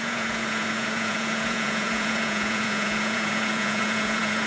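Electric food processor running steadily, its motor whirring with a constant hum as it blends a liquid chocolate-sauce mixture while oil is drizzled in.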